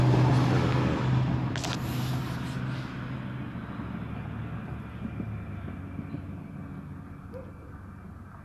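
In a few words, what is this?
vehicle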